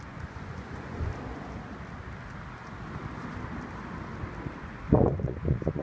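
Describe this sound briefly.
Wind buffeting the microphone on a blustery day: a steady rushing rumble.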